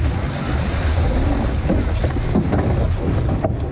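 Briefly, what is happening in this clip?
Wind buffeting a stern-mounted action camera's microphone over water splashing and spray as a surf boat is rowed through choppy sea.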